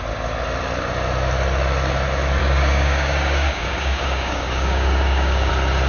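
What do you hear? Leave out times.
Heavy diesel engine of a wheel loader working a log fork, rising and falling in strength over and over as the machine takes load lifting logs.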